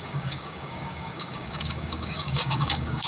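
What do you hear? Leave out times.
Hands handling a cardboard smartphone retail box: scattered light clicks and taps.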